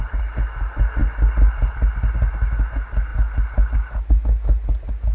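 Fingertips of both hands tapping rapidly and evenly on the collarbone points in EFT tapping, a steady run of dull thuds. A faint steady hum underneath stops about three and a half seconds in.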